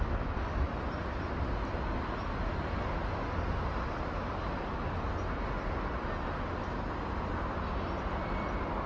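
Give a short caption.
Steady outdoor background noise with a low rumble and no distinct event.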